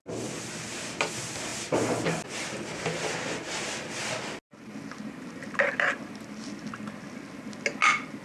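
A knife sawing through raw meat on a steel tray, a steady rasping; then, after a cut about four and a half seconds in, a metal spoon stirring in a pot with a few clinks against it, the loudest near the end.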